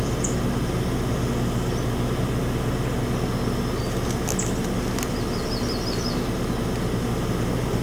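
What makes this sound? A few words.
outdoor ambience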